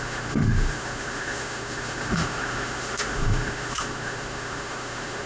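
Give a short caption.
Steady background hiss with a low hum.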